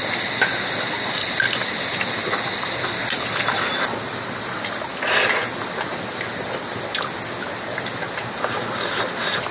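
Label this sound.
insects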